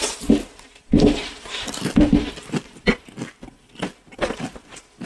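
Chicken feet being bitten and chewed, the small bones and cartilage crunching: two loud cracks about a second and one and a half seconds in, then a run of smaller, quicker crunches.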